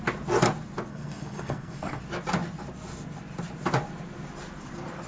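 A damp cloth rubbing and wiping inside an opened HP LaserJet laser printer around its paper pickup roller, with a few light plastic knocks and clicks. The sharpest knocks come about half a second in and at about four seconds.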